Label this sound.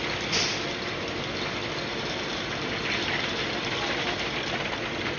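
concrete pump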